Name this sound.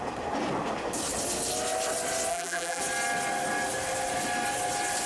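steam whistle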